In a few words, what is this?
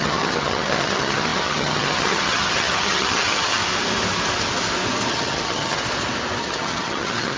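model train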